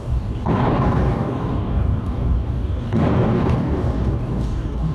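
Two single boot stamps from a ceremonial honor guard's slow march, hard soles striking a stone floor about two and a half seconds apart. Each stamp rings out with a long echo in a large hall.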